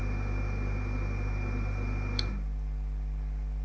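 Room tone of the recording: a steady low electrical hum under a hiss and a thin high whine. About two and a half seconds in, a faint click; the hiss and whine then drop away and the hum carries on.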